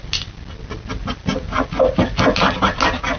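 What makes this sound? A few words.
scraping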